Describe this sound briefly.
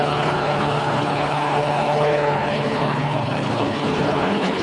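Several banger vans' engines running and revving around a shale oval, their pitches rising and falling as they accelerate and lift off.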